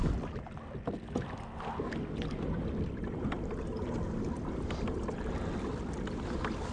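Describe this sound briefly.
A kayak moving on the water, with a steady low rumble of wind on the microphone.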